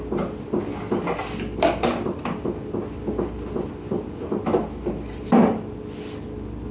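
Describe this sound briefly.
Jars, bottles and containers being handled in an open refrigerator, knocking and clattering against the shelves and door bins.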